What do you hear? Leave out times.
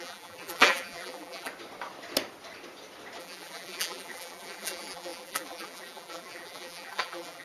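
Irregular small clicks and taps of a watchmaker's hand tool against a Poljot Signal watch movement and its dial as the dial is taken off, over a steady hiss.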